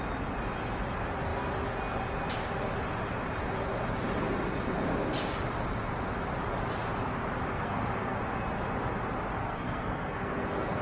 down in the tunnels under the highway, Austin TX
working with the acoustic space of some drainage tunnels under the highway interchange near downtown Austin
TX, USA, 19 March 2010